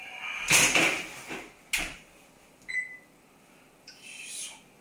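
Oven rack slid in and the oven door shut with a knock about two seconds in. About a second later the electric range's control panel gives one short beep as a key is pressed.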